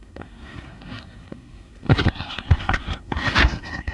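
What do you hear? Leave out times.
Black lace net and a fabric strip being handled and folded at a sewing machine.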